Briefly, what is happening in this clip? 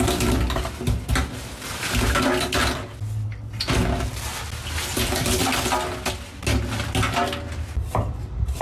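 Oyster and mussel shells clattering as they are tipped out of a plastic bag into a stainless steel sink, hard shell knocking on steel and on shell.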